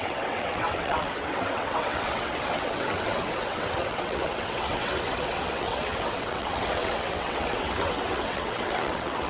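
Steady rushing of water churning along a Staten Island Ferry's hull, over a low, even engine hum.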